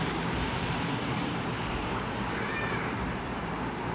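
A cat meows once, a short call rising then falling in pitch about two and a half seconds in, over a steady low background rumble.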